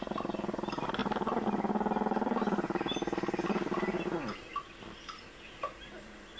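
A dog growling low and rough for about four seconds, loudest in the middle and trailing off with a falling pitch.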